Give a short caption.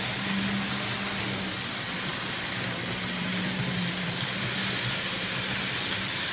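N scale model train running on its layout track: a steady hiss with a faint, wavering motor hum.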